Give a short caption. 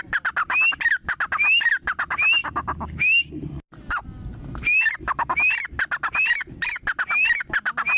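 Grey francolin (teetar) calling.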